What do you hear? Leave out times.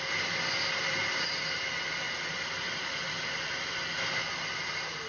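Surface grinder wheel being dressed to a 30-degree taper by a single-point diamond on a hand-traversed angle dresser: the steady whine of the running spindle under a high grinding hiss that comes and goes with each pass of the diamond.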